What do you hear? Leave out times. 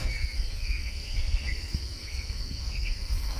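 Steady high-pitched drone of insects in the trees, with a few faint ticks.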